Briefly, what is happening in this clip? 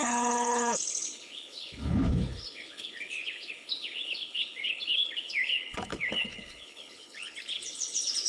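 Birds chirping and twittering.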